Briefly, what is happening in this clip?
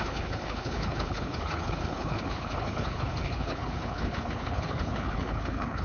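Fiat 480 tractor's diesel engine running steadily, driving a front-mounted reaper through standing wheat.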